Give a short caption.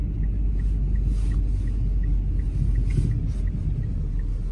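Steady low rumble of a car's engine and tyres on a snowy road, heard from inside the cabin, with a couple of brief clicks.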